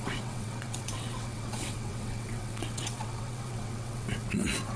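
Scattered faint clicks and taps from someone working at a computer, over a steady low electrical hum, with one brief louder bump near the end.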